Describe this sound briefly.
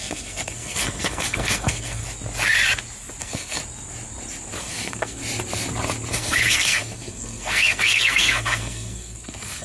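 Vinyl-and-canvas awning edge rustling and scraping as elastic shock cord is worked through its grommet channel by hand.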